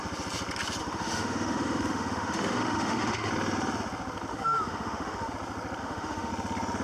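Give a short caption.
Dual-sport motorcycle engine running as the bike is ridden slowly along a muddy trail, its revs rising and falling. Repeated short high-pitched chirps come in several bursts over the engine.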